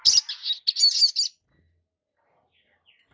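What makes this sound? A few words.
sunbird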